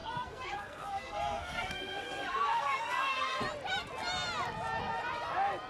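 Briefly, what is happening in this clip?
Spectators' voices: chatter and people calling out.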